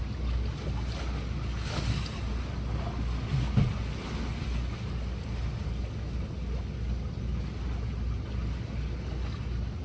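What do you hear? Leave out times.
Wind buffeting the microphone over water rushing past the hull of a boat under way.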